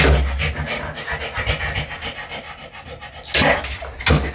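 Senior Bichon/Shih Tzu mix dog panting in quick, short breaths, with one sharp click about three and a half seconds in.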